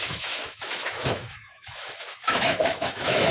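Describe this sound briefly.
Hammer striking the wooden formwork of a concrete countertop.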